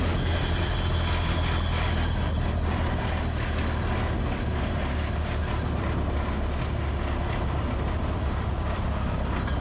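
Gasoline farm tractor engine running steadily under way, heard close from the driver's seat as a loud low drone mixed with road and wind noise, the engine note rising slightly near the end.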